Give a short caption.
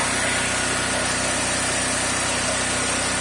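Firman H07552 dual-fuel generator's engine running steadily on propane, off choke, at a constant speed.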